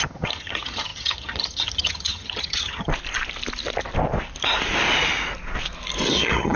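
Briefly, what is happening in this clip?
Close-miked wet chewing and mouth clicks of someone eating wide noodles in black-bean sauce.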